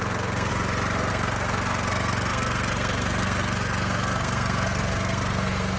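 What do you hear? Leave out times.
Husqvarna riding lawn tractor's engine idling steadily, with an even, unchanging pitch.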